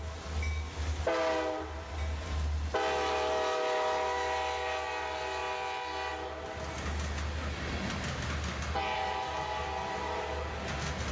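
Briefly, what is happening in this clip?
CSX freight train's diesel locomotive horn sounding repeated chord blasts as the train approaches: a long, a long, a short and a long, the pattern blown for a grade crossing.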